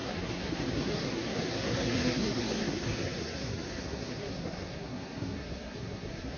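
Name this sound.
ocean surf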